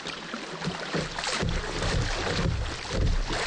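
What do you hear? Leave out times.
Water rushing and splashing around a kayak's bow as it runs through shallow riffles, with many sharp splashes.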